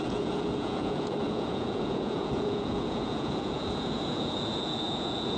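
London Northwestern Railway Class 350 Desiro electric multiple unit pulling out of the platform, its cars rolling past with a steady rumble. A high steady whine runs over it and grows a little louder near the end, while a lower tone fades about halfway through.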